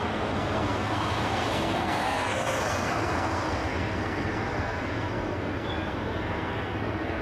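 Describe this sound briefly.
Long CP freight train rolling past: freight cars' steel wheels running over the rails in a steady rumble.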